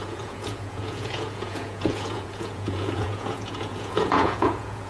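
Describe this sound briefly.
Fingers squishing wet tomato and red pepper pulp against a perforated stainless-steel strainer.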